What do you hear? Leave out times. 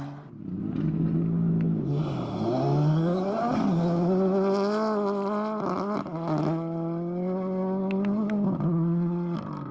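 Rally car engines at full throttle on a gravel stage, pitch climbing and dropping back at each upshift.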